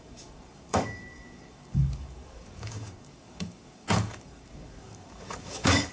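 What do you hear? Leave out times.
Plastic latches of a DEWALT drill-bit kit case being snapped open, giving three sharp clicks with duller knocks of the hard plastic case being handled in between.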